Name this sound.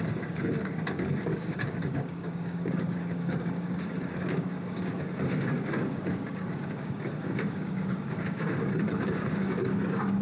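wheel loader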